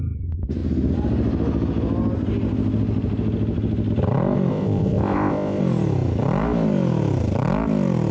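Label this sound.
motorcycle exhaust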